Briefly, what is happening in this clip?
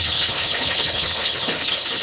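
Ensemble of djembe drums playing a fast, even rhythm.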